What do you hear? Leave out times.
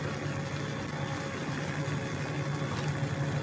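Puffed-snack production line machinery running: a steady low hum with an even hiss over it.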